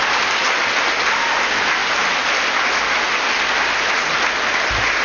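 Audience applauding steadily after a line in a speech.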